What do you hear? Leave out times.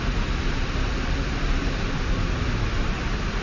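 Steady outdoor city ambience: a low rumble of distant traffic under an even hiss, with no distinct events.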